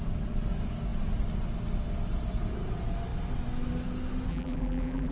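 Twin radial engines of a 1943 Douglas DC-3 idling as it rolls out on a grass strip after landing, a steady low rumble. A faint steady tone joins in about three and a half seconds in.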